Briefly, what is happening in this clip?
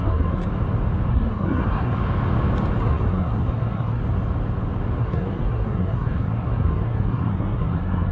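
Steady low drone of a ship's engine and machinery, with sea and wind noise over it and a few faint clicks.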